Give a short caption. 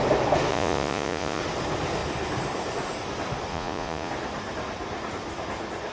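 BR Standard Class 4MT 2-6-4 tank locomotive No. 80078 and its coaches crossing a girder bridge, the wheels clattering rhythmically over the rail joints.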